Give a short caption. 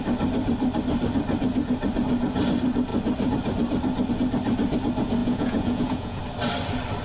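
Narrow-gauge steam locomotive 99 4011-5 working a train with a steady pulsing beat.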